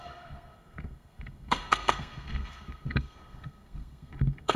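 Airsoft guns firing in an indoor course: sharp cracks in quick groups, three in a row about two seconds in and a loud pair near the end, with single cracks between.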